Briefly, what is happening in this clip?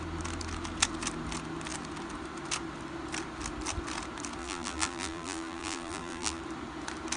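Metallized 3x3 Rubik's cube being turned quickly, its layers clicking and clacking as they rotate: many short sharp clicks in irregular runs over a faint steady hum.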